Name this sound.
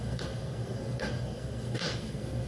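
footsteps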